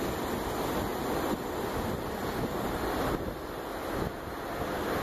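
Wind blowing across the microphone: a steady rushing noise with low rumbling buffets.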